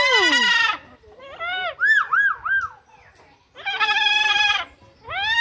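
A white cockatoo calling: a long loud call, then a run of short rising-and-falling notes, then two more long loud calls.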